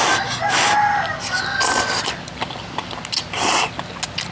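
Hot noodles slurped from a bowl several times in short pulls, with a chicken calling briefly in the background during the first two seconds.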